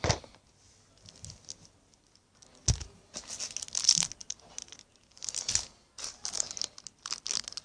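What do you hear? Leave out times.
Plastic packaging and card folders rustling and crinkling in irregular bursts as school stationery is handled and shuffled, with a few sharper knocks in between.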